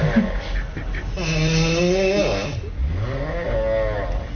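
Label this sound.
voice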